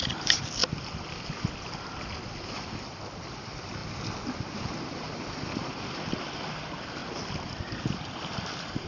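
Wind buffeting the microphone over small ocean waves washing against jetty rocks, a steady rushing noise. A few sharp clicks come about half a second in.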